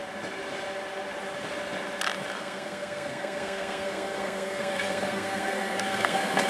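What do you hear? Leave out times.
Train Jaune narrow-gauge electric railcar approaching on its track, a steady multi-tone hum and running noise growing steadily louder as it draws near. A few sharp clicks punctuate it.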